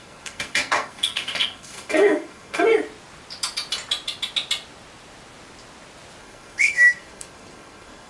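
Light clicking sounds in the first half, then a single short whistle near the end that slides up into one held high note.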